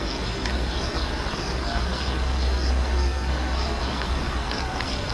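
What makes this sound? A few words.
train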